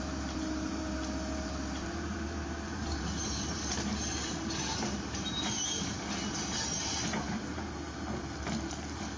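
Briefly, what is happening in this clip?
Komatsu PC130F excavator's diesel engine and hydraulics running under load while the bucket works against a tree stump.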